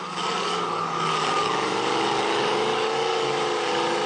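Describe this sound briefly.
Demolition derby car engines revving hard, their pitch rising and falling over and over as the cars drive and ram each other on the dirt track.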